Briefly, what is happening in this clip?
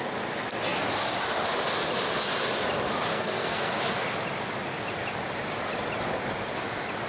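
Grain train's hopper wagons rolling slowly past on the grade: a steady rumble of wheels on rail with faint clicking.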